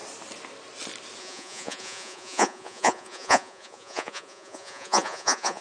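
Micro piglet snuffling and sniffing at close range: a series of short, sharp snorts, a cluster of them about two and a half seconds in and more a couple of seconds later.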